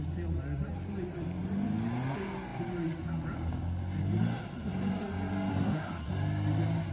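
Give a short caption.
Classic Mini engines revving up and down repeatedly as the cars are driven around a display course.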